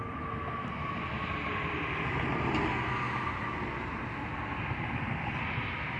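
Road traffic going by: a steady hum of passing cars and trucks with a faint falling whine, swelling a little about two to three seconds in.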